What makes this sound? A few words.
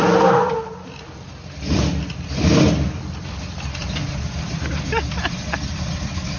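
truck engine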